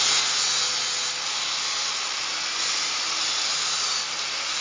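A handheld grinder at full speed with a high steady whine, grinding metal off a steel fabrication piece; the grinding noise swells and eases as pressure on the work changes.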